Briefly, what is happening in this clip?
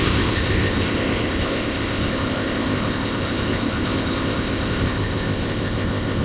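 Delta 28-651 Model 20 20-inch vertical band saw switched on.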